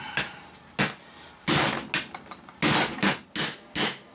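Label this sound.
hammer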